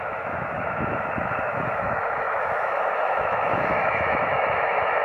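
Yaesu FT-817ND transceiver's speaker giving a steady hiss of 10-metre band noise in upper sideband, with no station coming through between transmissions. The hiss grows slightly louder.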